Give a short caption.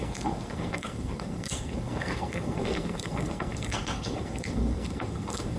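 A person biting and chewing an Italian beef sandwich and French fries, with many irregular sharp mouth clicks.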